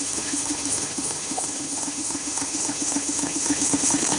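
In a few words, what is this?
toy steam engine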